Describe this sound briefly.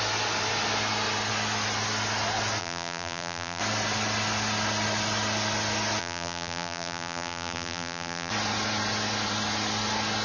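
Tractor diesel engines running loud and steady at an unchanging pitch, working under load as one tractor pulls against the other.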